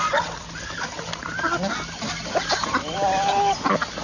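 A flock of domestic ducks calling while they feed, with many short quacks and calls overlapping. One longer, level call stands out about three seconds in.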